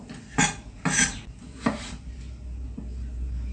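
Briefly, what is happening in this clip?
Chef's knife chopping a raw potato into cubes on a bamboo cutting board: a handful of separate knocks of the blade on the board.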